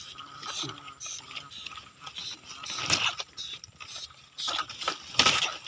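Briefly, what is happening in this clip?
Irregular rustling and light clicks as dry grass, leaves and a wire-mesh cage rat trap are handled at close range.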